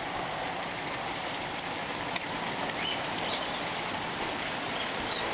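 Heavy thunderstorm rain pouring down, a steady dense hiss of drops hitting surfaces, with a few sharp ticks of drops about one and a half seconds in and near the end.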